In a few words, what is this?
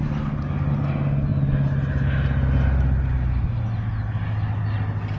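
dog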